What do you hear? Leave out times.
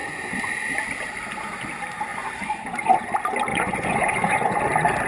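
Underwater bubbling and gurgling from a scuba diver's exhaled breath through the regulator, muffled by the camera's waterproof housing.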